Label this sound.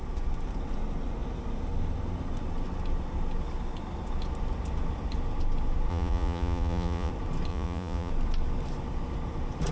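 truck engine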